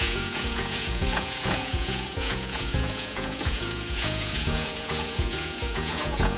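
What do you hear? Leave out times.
Shredded chicken frying in hot oil with garlic and onion, a steady sizzle, while a utensil stirs and scrapes it around the pan in frequent short clicks.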